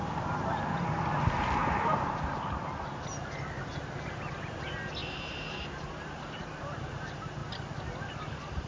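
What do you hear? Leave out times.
Waterfowl calling on a marsh: honking calls.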